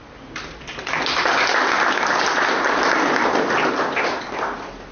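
Audience applauding: many hands clapping, starting about half a second in, quickly growing loud and dying away near the end.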